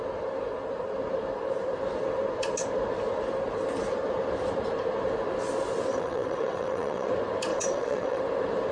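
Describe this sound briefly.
Antenna rotator motor running steadily with a hum as it turns the satellite Yagi antenna back to its park position after the pass.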